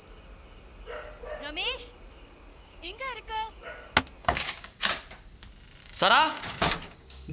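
Several sharp knocks on a wooden door in the second half, mixed with brief voices.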